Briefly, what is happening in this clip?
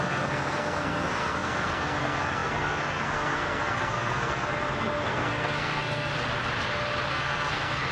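Freight train of double-stack container well cars rolling past close by, a steady rumble with the clickety-clack of wheels over the rails.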